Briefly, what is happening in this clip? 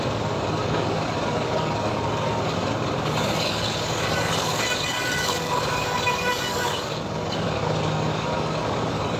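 Homemade engine-driven circular saw bench ripping hardwood planks.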